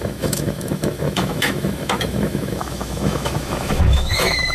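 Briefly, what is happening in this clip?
A metal spoon clinking and scraping against a glass bowl and an enameled cast-iron pot in scattered clusters as clam meat is added to simmering noodle soup, over a low steady bubbling.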